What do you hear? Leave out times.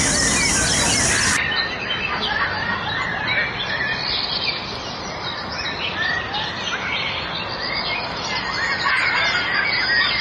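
Small birds chirping and singing in the background, many short rising and falling calls over outdoor ambience.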